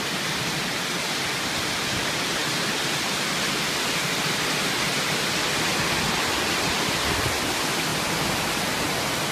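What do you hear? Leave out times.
Steady rush of stream water running over rock toward the top of a waterfall, an even hiss.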